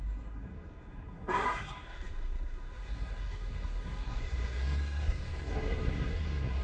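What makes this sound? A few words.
car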